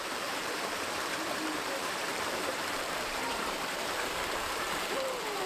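Steady rush of a mountain stream and its small waterfalls pouring over rocks.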